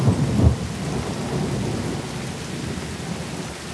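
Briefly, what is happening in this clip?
Thunderstorm.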